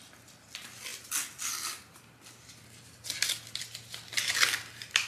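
A seed packet crinkling and rustling as it is opened and handled by hand, in short spells, one about a second in and a longer one in the second half.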